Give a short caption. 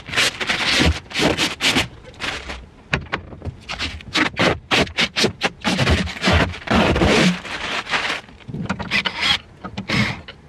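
Plastic panels and aluminium profile parts of a machine enclosure scraping and rubbing in quick, irregular strokes as they are handled and fitted.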